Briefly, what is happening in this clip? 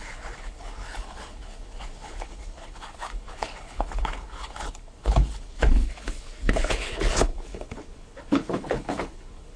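Hands unpacking a trading-card box: rubbing and scraping of cardboard, foam insert and plastic card holders, with a few sharp knocks as pieces are handled and set down.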